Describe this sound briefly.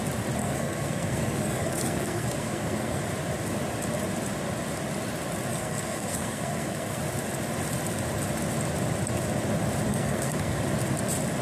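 Steady low rumble of wind and sea surf at the shore, with wind buffeting the microphone.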